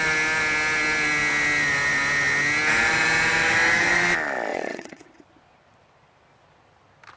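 OS 46 LA two-stroke glow engine running at full throttle with an APC 11x6 propeller, at about 10,950 rpm. About four seconds in, it picks up slightly and then cuts out as the fuel line is pinched, its pitch falling away as the propeller spins down to a stop. A faint click near the end.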